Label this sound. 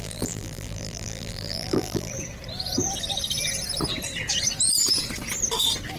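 bird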